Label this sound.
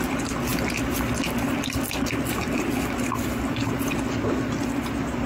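dog chewing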